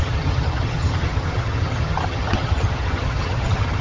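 Wind buffeting the microphone in an uneven low rumble, with one sharp click about two and a half seconds in.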